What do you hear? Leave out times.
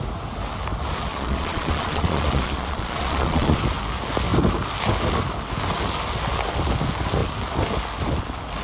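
Severe thunderstorm microburst winds driving heavy rain. Strong gusts buffet the microphone in rough, uneven surges over a steady hiss of rain.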